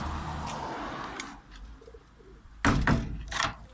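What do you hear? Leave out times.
Fancy pigeons cooing.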